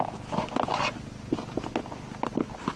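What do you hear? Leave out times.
Camp handling sounds: a plastic food container clicking and rattling in the hands.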